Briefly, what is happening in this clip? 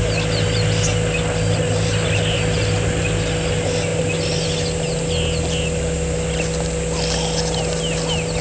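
Birds chirping and calling in the bushveld, many short, high chirps over a steady hum.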